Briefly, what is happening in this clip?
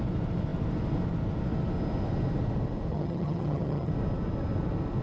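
Helicopter in steady cruising flight, heard from inside the cabin: a constant engine and rotor drone with a thin, steady high whine over it.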